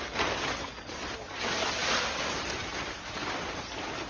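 Blue plastic tarp rustling and crackling as it is gathered up and dragged along stone paving, the noise swelling and easing a few times.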